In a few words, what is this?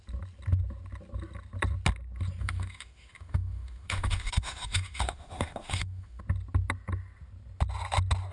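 airsoft rifle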